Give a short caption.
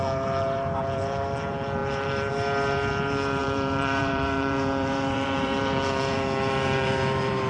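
Propeller drive of the Porter OctaQuadPlane, a large model quadplane, flying its fixed-wing cruise leg overhead.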